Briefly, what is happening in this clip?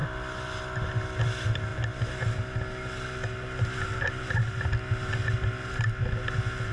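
Small open fishing boat's motor running steadily at speed, with the hull slapping and splashing through choppy water in irregular thumps.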